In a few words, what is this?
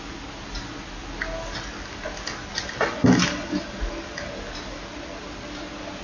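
keyboard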